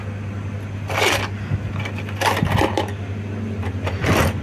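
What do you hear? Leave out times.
Small cardboard toy box handled and turned over in the hands: scattered short rustles and taps, about half a dozen, over a steady low hum.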